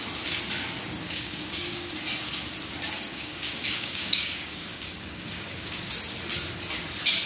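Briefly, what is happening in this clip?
Hail and rain falling on a wet tiled courtyard: a steady hiss of rain with dense, irregular sharp clicks and clatters of hailstones striking the hard floor.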